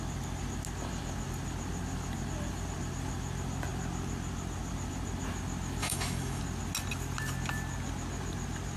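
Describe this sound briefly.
Steady low hum of a restaurant room with a few sharp clicks of utensils against ceramic bowls.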